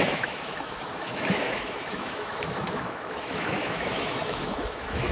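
Small lake waves washing on a pebble shore, rising and falling every second or two, with wind on the microphone.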